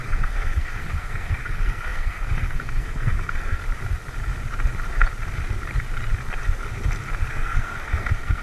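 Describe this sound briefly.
Mountain bike riding over a dirt trail, picked up by a chest-mounted action camera: a steady jolting low rumble from the tyres and bumps, with small rattles and clicks and a steady faint hum above it.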